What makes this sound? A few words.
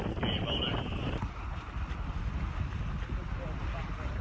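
sailboat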